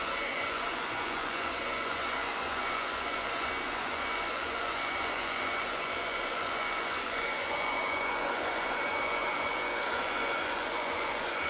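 Handheld hair dryer running steadily, a rush of air with a thin steady whine over it, switched off shortly before the end.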